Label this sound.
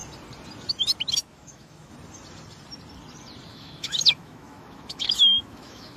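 goldfinch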